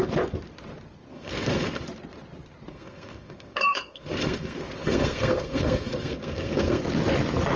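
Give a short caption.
Paint being splashed and flicked onto a canvas.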